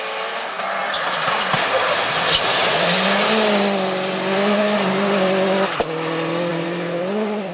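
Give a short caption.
Two turbocharged World Rally Cars pass one after the other on a snowy stage, each engine revving hard with its pitch rising and dropping through gear changes, over a rushing noise of tyres on snow.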